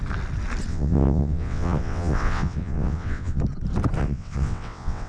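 Mountain bike rattling fast down a rough, rocky dirt trail, with heavy wind buffeting on the helmet camera's microphone and a run of jolting knocks. The noise turns choppier about four seconds in, as the rider goes down in a crash.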